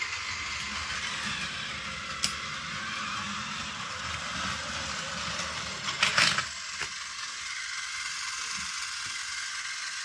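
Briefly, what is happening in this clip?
Battery-powered Plarail Keihan 10000 series toy train running on plastic track: a steady whir of its motor and gears with the rattle of its wheels.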